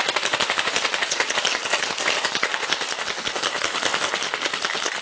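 Ice rattling inside a stainless-steel cocktail shaker shaken hard and fast: a loud, continuous clatter of rapid hits.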